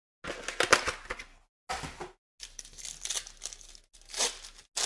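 Foil wrapper of a Panini XR football card pack being torn open and crinkled by hand, in several short bursts with brief gaps between them.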